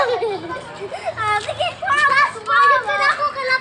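Young children's high-pitched voices chattering and calling out while they play, with a loud shout at the very start.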